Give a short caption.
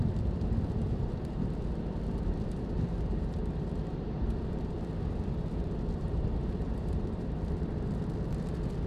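Interior of a 2018 Ford Mustang GT at highway speed on a wet road.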